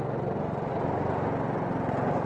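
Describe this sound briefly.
Wolf petrol rotary lawn mower running steadily while being pushed across grass, its engine note swelling and dipping slightly with the load.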